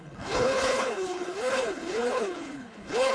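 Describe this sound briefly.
Small quadcopter's motors buzzing.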